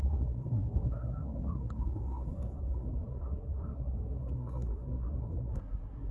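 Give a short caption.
Car driving heard from inside the cabin: a steady low rumble of engine and tyres on the road.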